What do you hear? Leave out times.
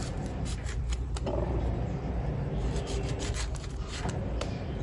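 Small knife scoring and cutting through a pomegranate's tough rind: soft scraping with a few small clicks, over a low steady hum.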